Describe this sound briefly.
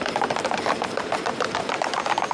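Footsteps of several people walking on a wooden boardwalk: a quick, irregular patter of overlapping knocks on the planks.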